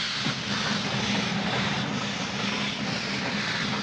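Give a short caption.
Steam locomotive running, with a steady hiss of steam.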